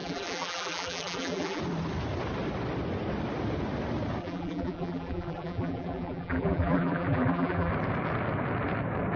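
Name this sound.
explosions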